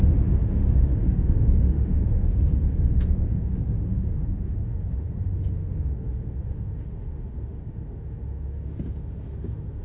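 Car cabin road and tyre noise on a wet road, a low rumble and hiss that fade steadily as the car slows to a stop.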